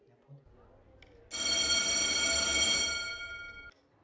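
Electric school bell ringing in one steady burst of about two and a half seconds, starting suddenly about one and a half seconds in and fading away just before the end.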